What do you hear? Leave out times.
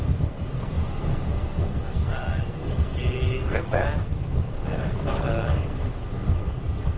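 Airbus A320 cockpit noise while taxiing: a steady low rumble with a constant thin whine over it, from the engines at taxi power and the cockpit systems.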